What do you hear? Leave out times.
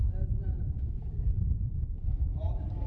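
A few quiet spoken words from the stage over a heavy, uneven low rumble.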